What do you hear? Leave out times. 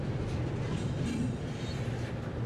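Double-stack intermodal well cars of a freight train rolling past: a steady rumble of steel wheels on rail with clickety-clack over the rail joints, and a few brief high wheel squeals.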